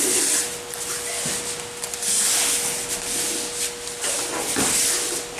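Bare feet scuffing and sliding on foam floor mats as martial-arts uniforms rustle, with a few soft thumps among the scuffs. A faint steady hum runs underneath.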